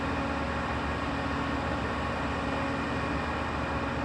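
Diesel generator running steadily: an even mechanical drone with a low hum and a few fixed tones above it.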